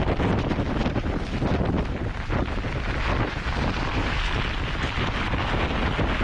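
Storm wind buffeting the microphone: a loud, continuous rush of noise with no let-up.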